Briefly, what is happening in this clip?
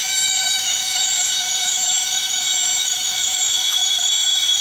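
Insects droning steadily, a high ringing chorus held at one pitch.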